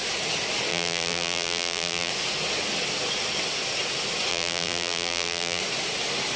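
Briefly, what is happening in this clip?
Circular sock-knitting machine running at speed.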